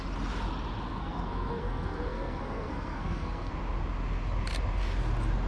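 Steady low outdoor rumble with no clear single source, and a couple of brief sharp clicks about four and a half seconds in.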